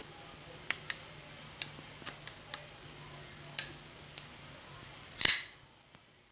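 Folding knife handled with a series of small, sharp metallic clicks, then its blade snapping open and locking with one loud click about five seconds in.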